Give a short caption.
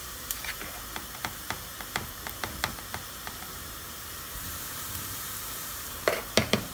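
Metal spoon scraping and tapping inside a plastic spice jar of turmeric powder, a run of light clicks.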